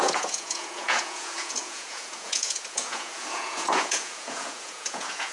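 Scattered light clicks and taps of a screwdriver and wires being worked against a three-prong wall outlet, with the sharpest knock about four seconds in.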